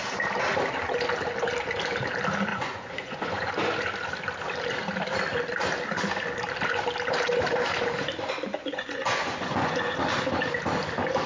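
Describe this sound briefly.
Engine coolant pouring steadily from a plastic jug into a funnel in a car's cooling-system filler, filling the system.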